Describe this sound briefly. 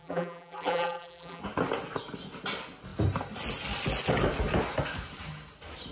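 Kitchen handling noises: irregular knocks, clatters and rustles as things are moved about on the counter.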